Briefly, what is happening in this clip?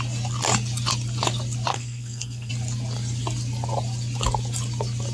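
A dog crunching and chewing a hard, frosted dog cookie.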